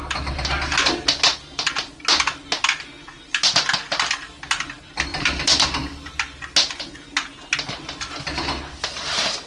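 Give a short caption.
JCB backhoe loader breaking down a brick wall: irregular cracks and the clatter of bricks and rubble falling, over the low hum of its diesel engine, which swells under load several times.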